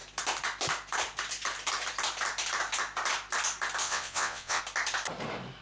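A small audience clapping, quick dense claps that stop sharply about five seconds in.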